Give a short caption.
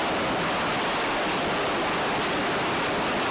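F/A-18 Hornet jet engines running at high power for catapult launches.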